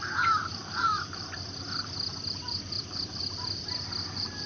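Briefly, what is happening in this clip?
Birds calling outdoors in short, harsh, repeated notes.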